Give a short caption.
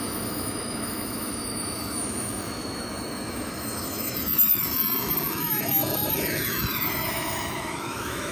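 Radio-controlled model jet flying low past along the runway.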